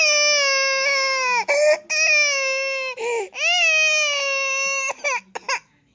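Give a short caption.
Toddler crying hard.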